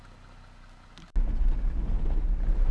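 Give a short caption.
Jeep Gladiator on a dirt trail: a steady low vehicle hum.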